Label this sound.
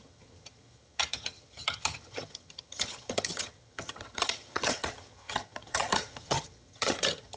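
paper handling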